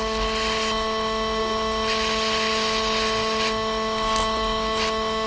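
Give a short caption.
Hot-air SMD rework station running with its heater and air on: a steady hum over an even rush of blown air, with a few faint ticks.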